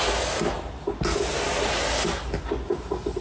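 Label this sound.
steam iron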